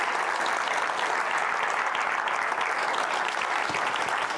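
Audience applauding steadily, a dense clatter of many hands clapping at the close of a talk.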